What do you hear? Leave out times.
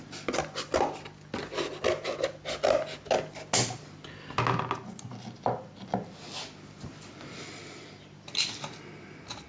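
Hands working on a freshly stuffed and sewn perch mount on a bench.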